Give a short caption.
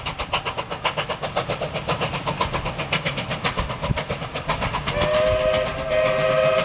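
Ex-Queensland BB18¼ class steam locomotive 1072 working its train, with a steady rapid beat throughout.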